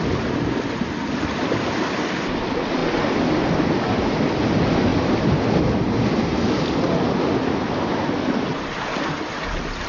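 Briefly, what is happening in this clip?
Sea waves washing against rocks.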